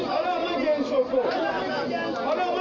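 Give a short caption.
A man speaking Yoruba without pause into a handheld microphone, delivering an Islamic prayer or sermon.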